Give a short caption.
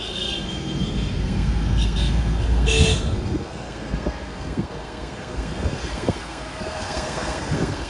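A car driving.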